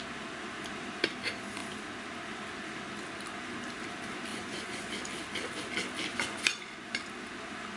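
Metal cutlery clicking and scraping against a plate while eating, with scattered sharp clicks: two about a second in, then a cluster between about four and a half and six and a half seconds in.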